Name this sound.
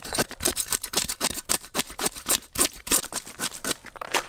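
knocking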